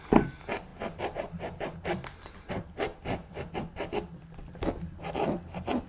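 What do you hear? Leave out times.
Knife cutting and sawing through the thick peel of a grapefruit, a quick run of short strokes.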